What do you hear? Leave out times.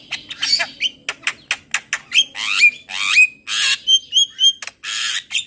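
Javan myna calling in a fast, varied run of harsh squawks, sharp clicks and short whistles.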